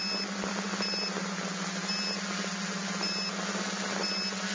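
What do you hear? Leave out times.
DJI F550 hexacopter propellers buzzing steadily, like a swarm of flies.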